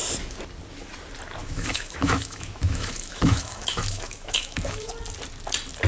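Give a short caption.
Rice being squished into curry gravy by hand on a steel plate, with wet mouth and chewing sounds: a string of short, sharp wet clicks and smacks.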